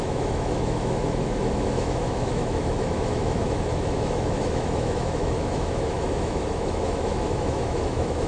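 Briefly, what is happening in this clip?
Irish Rail 22000 class diesel multiple unit running, heard from inside the passenger carriage: a steady low drone from the train in motion.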